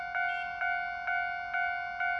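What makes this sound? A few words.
level crossing bell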